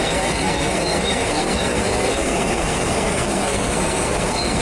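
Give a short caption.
Shallow river water running steadily over a stony riffle, an even rushing hiss. Faint high chirps come and go in short runs over it.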